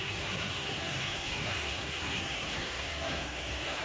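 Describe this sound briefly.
Compressed-air spray-painting equipment at work on a truck body.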